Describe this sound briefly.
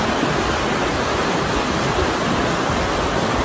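Fast-flowing mountain river rushing over its rapids.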